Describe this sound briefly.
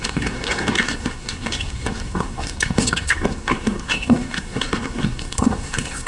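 Close-miked wet chewing of raw oysters and sea grapes: many small irregular clicks, squishes and wet mouth sounds.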